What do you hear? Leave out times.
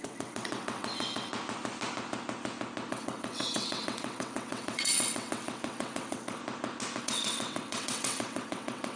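Mini solid-state Tesla coil fed from half-wave rectified 230 V mains, its spark discharge buzzing steadily while an arc is drawn from the coil to a metal rod.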